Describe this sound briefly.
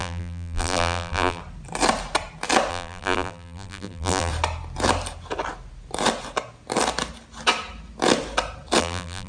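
Kitchen knife slicing young petai cina (Leucaena) pods on a plastic cutting board.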